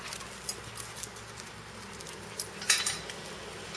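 Scattered light metallic clinks and rattles, the sharpest about three seconds in, over a steady low hum.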